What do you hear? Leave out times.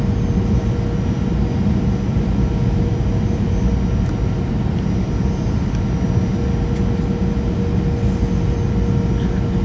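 Cabin noise of a Boeing 737-500 heard beside its CFM56-3 turbofan during the descent to land.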